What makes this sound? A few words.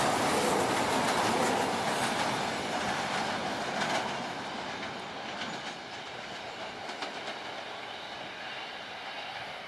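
train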